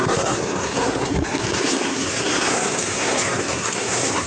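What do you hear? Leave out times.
Shallow sea water lapping and sloshing close to the microphone, an uneven run of small splashes.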